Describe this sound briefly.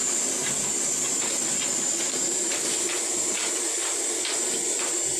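Thin potato sticks deep-frying in a large wok of hot oil: a steady sizzling hiss with scattered small pops and crackles.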